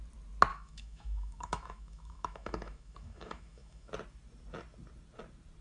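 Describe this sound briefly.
A person biting and chewing a block of chalk.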